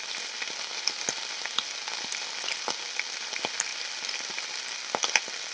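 Bacon frying in a pan: a steady sizzle with scattered crackling pops, used as a foley stand-in for rain.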